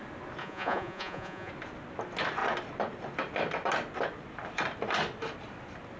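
Irregular metal knocks and rattles from a garden tractor's sheet-metal steering tower and steering shaft being worked into place by hand, the loudest knock about four and a half seconds in.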